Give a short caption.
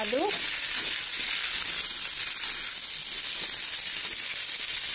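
Chopped cucumber sizzling steadily in hot oil in a wok as a metal spatula stirs it, with scattered light clinks and scrapes of the spatula against the pan.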